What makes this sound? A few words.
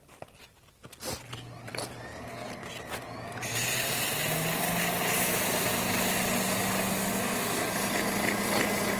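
sanding on lathe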